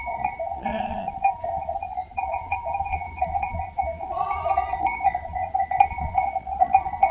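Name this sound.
sheep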